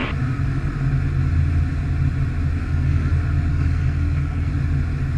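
Engine and propeller of an Evektor light-sport aeroplane running with a steady low drone, heard inside the cockpit as it lands on the runway.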